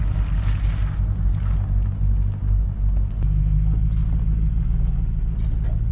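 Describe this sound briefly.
A four-wheel drive's engine running as it tows a caravan away, its note shifting up and down several times as the revs change.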